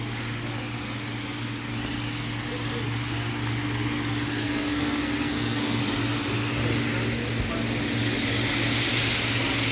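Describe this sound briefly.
Steady machine drone with a constant low hum.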